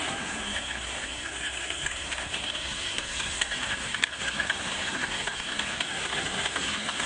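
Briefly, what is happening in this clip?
A car engine running steadily, turning a driveshaft off its front wheel hub that spins the blades of a drum-type clay slurry mixer, with a constant hiss over the machine noise.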